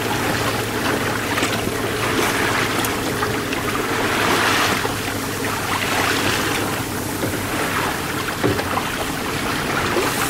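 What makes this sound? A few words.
hull wash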